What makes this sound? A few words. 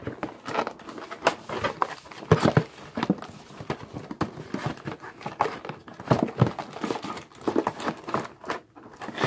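plastic packaging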